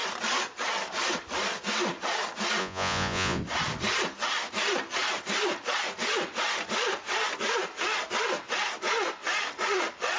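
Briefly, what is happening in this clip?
Vintage Spear & Jackson hand saw cutting through a wooden board. It opens with a few short starting strokes and a brief pause.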